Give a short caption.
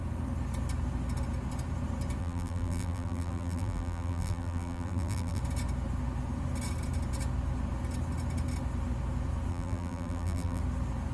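Steady low mechanical drone with a constant pitch, sprinkled with short faint crackles that come and go.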